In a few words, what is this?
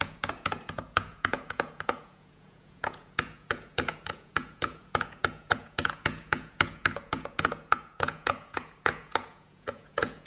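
spoon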